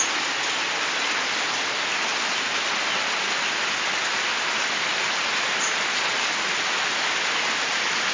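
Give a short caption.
Steady rain pouring down on garden plants, an even hiss, with a brief sharp tick now and then.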